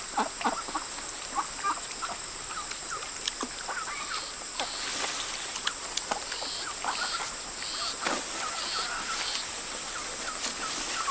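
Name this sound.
chicken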